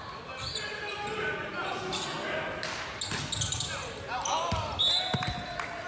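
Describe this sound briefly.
Indoor volleyball game in a large echoing gym: players' shouts and chatter, with repeated sharp knocks of the volleyball being hit and bounced on the hardwood floor. Brief high squeaks, as of sneakers on the court, come a few times.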